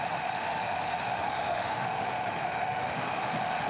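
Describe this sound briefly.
Single-cylinder Changchai diesel engine of a walking tractor (power tiller) running steadily under load while its rotary tiller works the soil, a fast even beat throughout.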